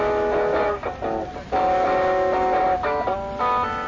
London Borough of Southwark, Greater London, UK - Jam on Thames